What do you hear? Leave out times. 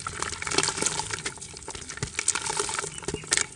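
Dry dirt crumbled by hand, small lumps and grains crunching and falling into a bucket of water in a constant crackling, splashing stream.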